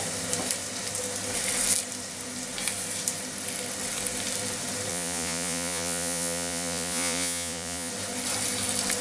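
Spaghetti-and-egg frittata frying in seed oil in a pan, sizzling steadily and flaring louder a couple of times, while a wooden spoon stirs and scrapes through it.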